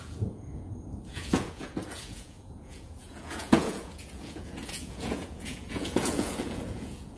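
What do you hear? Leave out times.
A plastic infant car seat carrier being pushed and dragged across a concrete floor by a toddler, with irregular scrapes and knocks.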